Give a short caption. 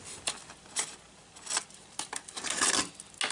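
Twist ties being untwisted and pulled out through a cardboard packaging insert, with the cardboard rustling and scraping.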